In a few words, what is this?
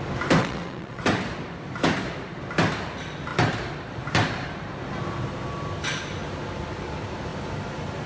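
forging hammer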